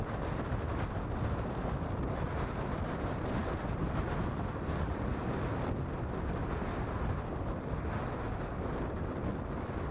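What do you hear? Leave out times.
Wind buffeting the microphone over the rush of water along the hull of a sailing yacht driving through the chop under sail in strong, gusty wind. The noise is loud and continuous.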